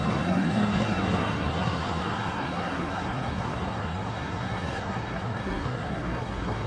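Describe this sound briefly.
Van Hool New A308 city bus engine running in street traffic, its pitch rising and falling as it works.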